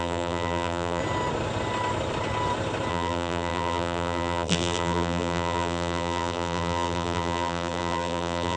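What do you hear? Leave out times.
A dump truck's reversing alarm beeping steadily in a regular series as the truck backs up, over the constant sound of its engine running.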